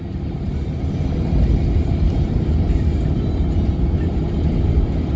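Car driving on an open road, heard from inside the cabin: a steady low rumble of engine and tyre noise.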